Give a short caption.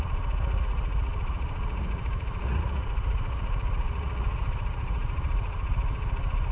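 Motorcycle running steadily while being ridden, with a constant low rumble and no change in engine speed.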